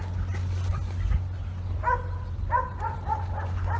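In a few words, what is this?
puppy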